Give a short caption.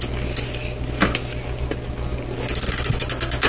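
Bicycle rear hub's ratchet pawls clicking as the cranks and chain are turned backwards to work in fresh chain oil. A few single clicks come first.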